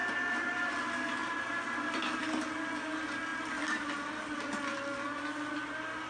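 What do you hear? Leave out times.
Vertical slow juicer running with a steady motor whine as it crushes carrot pieces.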